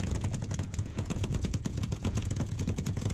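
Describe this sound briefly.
Twin Honda outboard motors running steadily as the boat moves, with a dense, irregular clicking or ticking over the low rumble.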